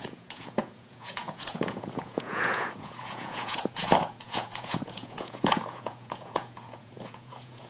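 A West Highland white terrier puppy pawing, nosing and mouthing at a round plastic cat track toy, giving a quick irregular run of plastic clicks, knocks and scrapes that dies away over the last couple of seconds.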